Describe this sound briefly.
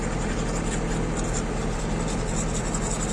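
Toothbrush scrubbing teeth, a continuous fast scratchy brushing, over a steady low engine hum.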